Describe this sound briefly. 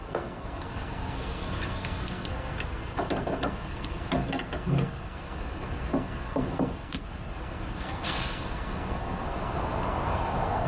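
Diesel truck engine running steadily.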